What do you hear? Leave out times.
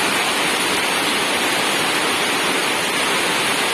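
A steady, even rushing hiss with no distinct events and no change in level.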